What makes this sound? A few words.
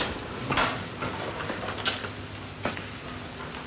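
buzzer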